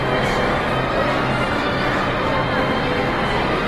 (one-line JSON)
{"title": "SEE UOMO, Changning District - the shopping mall", "date": "2013-11-23 14:50:00", "description": "From the street to go into the shopping mall, Binaural recording, Zoom H6+ Soundman OKM II", "latitude": "31.22", "longitude": "121.41", "altitude": "4", "timezone": "Asia/Shanghai"}